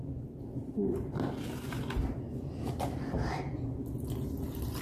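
A few faint knocks and clinks of a stainless-steel sieve and mixing bowl being handled, the first pair about half a second in and another pair around three seconds in.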